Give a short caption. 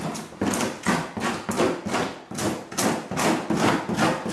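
Knife blade scraping the surface of white birch bark in quick, steady strokes, taking off moss and loose flakes of bark.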